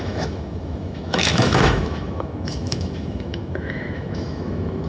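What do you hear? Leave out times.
Rustling and clinking as craft materials are handled.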